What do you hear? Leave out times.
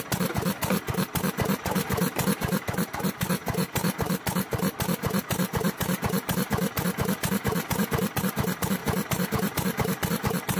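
Antique Sekiya Nouki 'Best' stationary oil engine (sekiyu hatsudoki) running at a steady, even beat.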